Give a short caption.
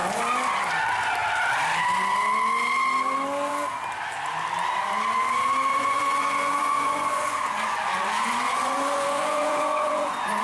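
BMW rally car doing donuts.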